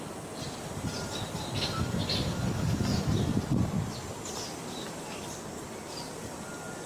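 Small birds chirping in the background: many short high chirps and a few brief whistled notes, scattered throughout. Low rumbling noise rises over the first few seconds, with a single knock near the middle.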